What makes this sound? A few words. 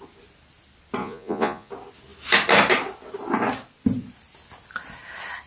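fabric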